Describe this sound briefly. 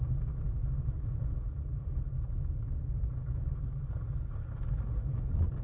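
Low, steady rumble of a car moving slowly along a gravel road.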